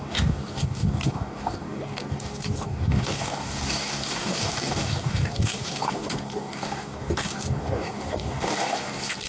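Water lapping and trickling against the hull of a small wooden fishing boat, with scattered sharp knocks and clicks while a handline is hauled in hand over hand.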